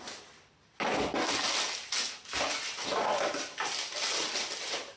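Rustling and crinkling of things being handled, with small irregular clicks and knocks; it starts abruptly about a second in, after a moment of silence.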